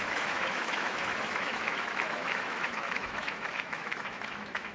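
Audience applauding, the dense clapping thinning into separate claps and fading out near the end.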